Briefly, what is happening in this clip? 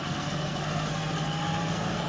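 Alsthom ALS diesel locomotive's Caterpillar engine running close by, its pitch falling steadily as it throttles down.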